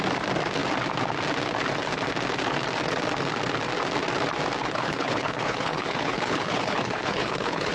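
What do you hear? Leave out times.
Heavy rain drumming on the Jeep's roof and windows, heard from inside the cabin: a dense, steady patter of drops that never lets up.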